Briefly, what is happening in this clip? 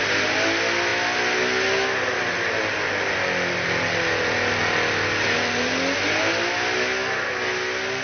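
Artus air-cooled 87 cc model V12 engine, running on methanol with 15% nitromethane, holds steady at high revs.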